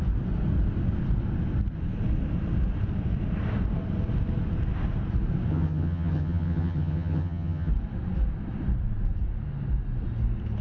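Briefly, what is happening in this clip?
BMW M5 E60's V10 engine, fitted with Dinan throttles, airbox and stage 2 ECU, heard from inside the cabin while driven hard in traffic.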